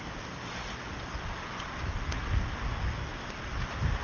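Wind buffeting the microphone: a low rumble that grows in gusts from about halfway through, over a steady hiss.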